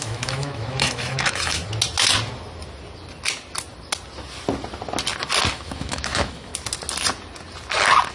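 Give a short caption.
Scissors snipping and packing material being torn and crinkled while a parcel is wrapped: irregular sharp clicks and snips.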